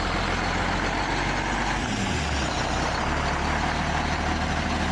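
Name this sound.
diesel engine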